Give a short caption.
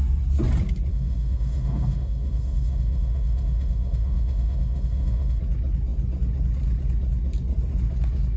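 Keys jangling and a few clicks.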